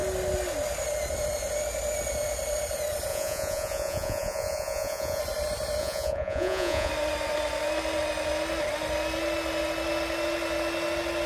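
Electric motors and gearboxes of a Huina 1593 RC excavator whining steadily as the boom, arm and bucket work. A second, lower motor whine rises and holds for about a second at the start, and comes in again from about six and a half seconds in.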